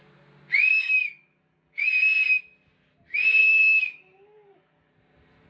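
A whistle blown three times, each a loud blast of under a second at one steady high pitch, about a second and a half apart.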